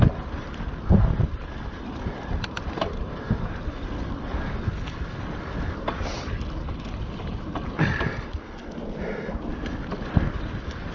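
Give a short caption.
Mountain bike riding over a rough trail.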